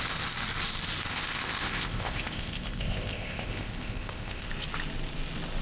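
Pork drippings and butter sizzling in a hot cast iron skillet: a steady hiss with scattered small pops, easing off slightly.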